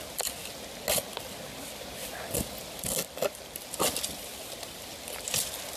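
Digging by hand in wet, leaf-covered ground: about ten irregular, sharp clicks and knocks over several seconds, with the tool striking soil and buried rebar.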